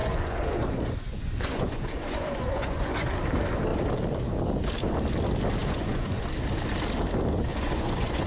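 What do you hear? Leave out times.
Riding noise from an electric mountain bike going fast down a dirt trail covered in dry leaves: tyres rolling over leaves and dirt, with wind rushing over the camera microphone.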